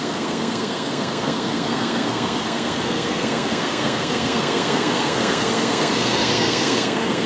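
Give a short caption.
Kyushu Shinkansen 800 series train departing.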